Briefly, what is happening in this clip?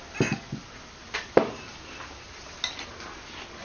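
Metal serving spoon clinking and scraping against ceramic plates as food is dished out.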